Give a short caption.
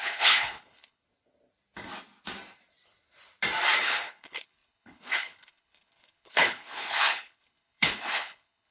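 Metal bench scraper cutting through bread dough and scraping against the board beneath, in a series of about eight short separate strokes.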